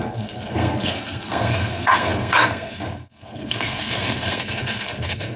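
Loose plastic food-handling gloves crinkling and rustling while a ball of biscuit dough is pressed with a steel spoon, with two sharp clicks about two seconds in. After a short dropout, a plastic scoop scrapes through soft dough in a steel bowl amid more crinkling.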